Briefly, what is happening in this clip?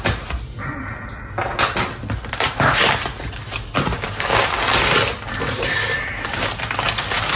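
A small knife blade scraping and slicing through the tape on a cardboard mailing box, with scattered clicks and scrapes.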